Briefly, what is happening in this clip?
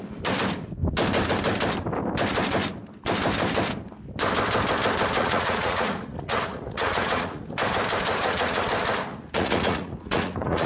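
Semi-automatic Polish DPM light machine gun, a modernized DP-28 in 7.62×54R, being bump fired off its bipod.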